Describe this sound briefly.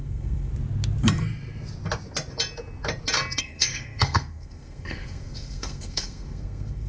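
Hand ratchet clicking on a socket extension as a nut at the rear shock mount is turned.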